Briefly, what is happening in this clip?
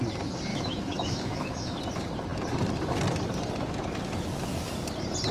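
Many small birds chirping and calling in a garden over a steady background hum.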